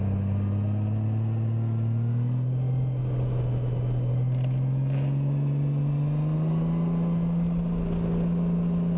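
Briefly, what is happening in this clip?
Honda Gold Wing's flat-six engine running under way, its note rising and falling several times as the rider opens and closes the throttle through the curves, over a steady rush of wind and road noise.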